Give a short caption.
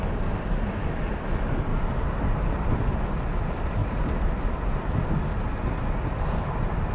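Road noise inside a moving car: a steady low rumble of engine and tyres.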